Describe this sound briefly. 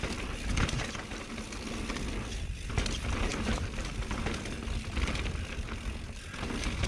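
Mountain bike running fast down a dirt trail: a constant rush of wind buffeting the camera microphone, with tyre noise on the dirt and many rattles and knocks from the bike over bumps, roots and rocks.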